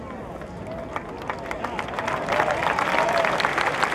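Large crowd applauding, the clapping swelling from sparse to dense over a few seconds, with scattered voices calling out.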